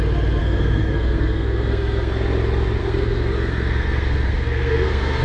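Honda NC750X's parallel-twin engine running steadily with a low rumble, its pitch climbing slightly near the end.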